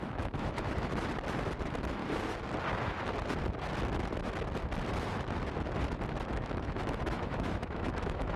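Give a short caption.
Wind buffeting the microphone of a moving motorcycle, over the steady running of a Honda CB150F's single-cylinder engine.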